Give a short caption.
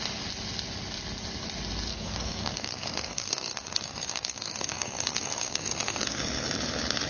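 MIG welding arc crackling and hissing steadily as weld beads are laid, in several stretches that change abruptly from one to the next.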